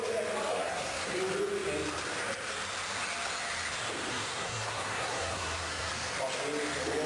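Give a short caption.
Electric 1/10-scale 2WD buggies with 17.5-turn brushless motors racing on an indoor dirt track: a steady hissing, whirring haze of motors and tyres. Indistinct talking runs underneath throughout.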